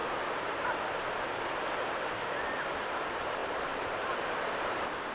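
Steady outdoor wash of sea surf and wind, even in level with no distinct events.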